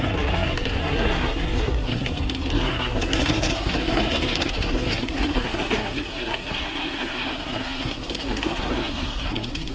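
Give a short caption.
Mountain bike riding down a trail: tyres rolling and the bike rattling over rough ground, with a steady hum and wind rumbling on the microphone.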